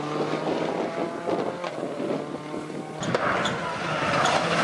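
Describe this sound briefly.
Ford Focus WRC rally car's turbocharged four-cylinder engine at full throttle, rising in pitch through each gear and dropping at every upshift, several times over, as the car charges past.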